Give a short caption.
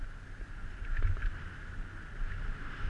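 Downhill mountain bike ridden fast over a rough dirt trail, heard from a helmet camera: uneven low rumbling and wind buffeting on the microphone.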